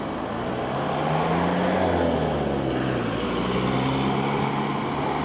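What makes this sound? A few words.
traffic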